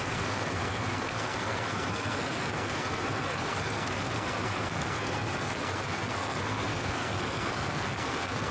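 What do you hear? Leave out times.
Flowing water: a stream rushing steadily and evenly, with no breaks.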